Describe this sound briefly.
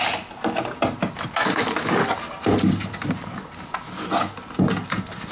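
Hard plastic pieces of a car-stereo dash installation kit being handled and clipped together: irregular sharp clicks and knocks.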